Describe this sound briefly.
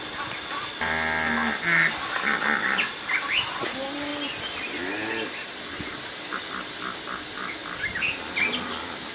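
Bush ambience.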